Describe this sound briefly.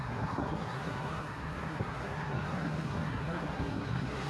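Motorcycle engine running steadily while riding along a road, with wind and road noise and passing traffic.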